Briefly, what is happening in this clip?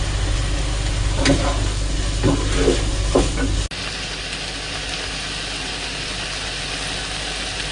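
Chopped vegetables (onion, capsicum, carrot and corn) sizzling as they fry in a pan.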